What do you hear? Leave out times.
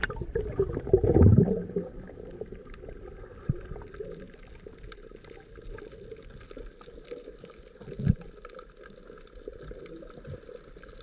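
Water gurgling and sloshing over a steady hum.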